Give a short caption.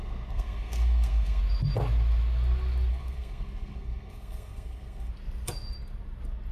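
Small tools and parts being handled during a smartphone teardown: a few sharp clicks and taps.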